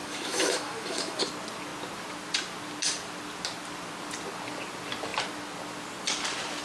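Close-up mouth sounds of someone eating sauce-coated seafood boil food by hand: wet chewing with sharp lip smacks and clicks, about eight at irregular intervals.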